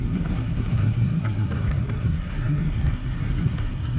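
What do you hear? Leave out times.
Unimog 404's petrol straight-six engine running steadily under way, heard from inside the cab, with scattered light clicks.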